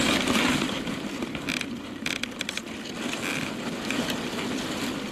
dry bush beside Pedernales river: texas
17 April 2009, 03:22